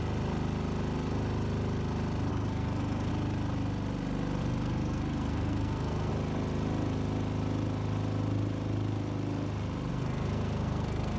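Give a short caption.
6.5 hp Predator single-cylinder four-stroke gas engine running steadily at cruising throttle, driving a small boat across shallow water.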